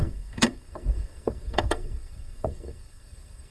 Sound effects > Vehicles
Car door opening (external)